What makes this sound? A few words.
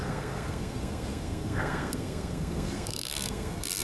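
fly reel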